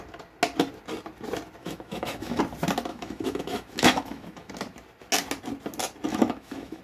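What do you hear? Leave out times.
Thin plastic drink bottle being cut around with a scalpel: a steady run of irregular sharp clicks and crackles as the blade works through the plastic and the bottle is gripped and turned.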